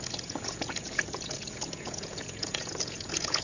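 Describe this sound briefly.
A thin stream of water pouring from a spout over hands as quail eggs are rubbed clean under it, a steady trickle and splash with faint clicks as the eggs are handled.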